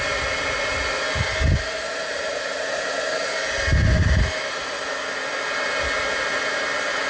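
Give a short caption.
Embossing heat gun blowing steadily with a high whine, heating gold embossing powder until it melts.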